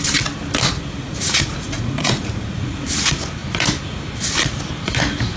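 Trading cards being flipped one by one through a stack of 2022 Topps baseball base cards, each card slid off the front giving a short papery swish. There are about nine of them, roughly one every two-thirds of a second.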